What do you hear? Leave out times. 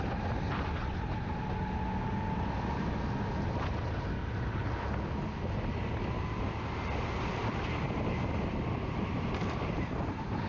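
Onboard sound of a Sodi kart's engine running through a lap. Its steady note wavers gently up and down with the throttle through the corners, over a constant rush of noise.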